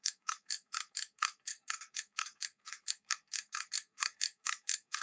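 Trigger-driven solder feed of a Toolour 80W soldering gun clicking as the trigger is worked again and again, pushing solder wire out to the hot tip: a steady run of short, even clicks, about four a second.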